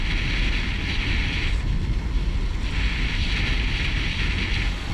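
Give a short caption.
Wind rushing over a helmet-mounted camera on a moving motorcycle, with the engine's low rumble underneath.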